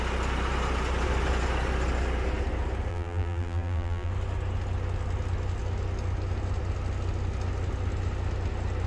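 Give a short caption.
MAN 26.361 truck's six-cylinder diesel engine idling steadily.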